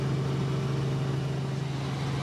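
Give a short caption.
Helicopter engine and rotor noise heard from inside the cabin: a loud, steady drone with a strong low hum.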